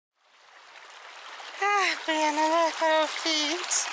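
Shallow creek water running over a pebbly bed, fading in from silence, with a high voice calling out in four drawn-out sounds from about two seconds in, louder than the water.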